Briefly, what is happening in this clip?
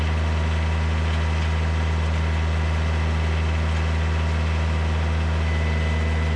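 Kioti DK40se tractor's diesel engine idling steadily, with a thin high whine running over the engine note.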